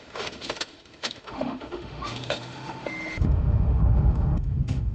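Key and ignition clicks in a Toyota pickup as its engine is started and settles to a faint idle hum. About three seconds in, this gives way to the loud low rumble of the truck driving, heard from inside the cab.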